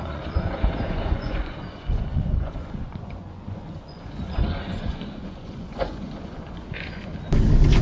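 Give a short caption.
Electric all-terrain vehicle on low-pressure tyres driving over frozen snow, with no combustion engine: only tyre, chassis and drivetrain noise with scattered knocks.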